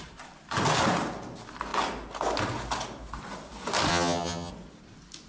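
Cardboard packaging being ripped and pulled open by hand, with three loud bursts of tearing and rustling, about one, two and four seconds in, and quieter crinkling between them.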